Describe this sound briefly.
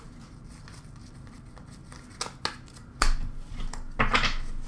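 Hockey card pack wrappers being torn open and crinkled by hand, with cards being handled.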